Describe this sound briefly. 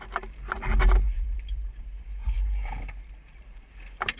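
Clicks and knocks of a handheld camera and dive gear being handled on a rigid inflatable dive boat, over a low rumble of wind and sea on the microphone that swells in gusts.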